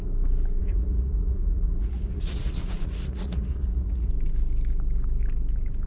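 Steady low car-cabin rumble, with a Bichon Frise and Toy Poodle cross puppy lapping water from a plastic cup in small, irregular wet clicks. There is a brief rustle about halfway through.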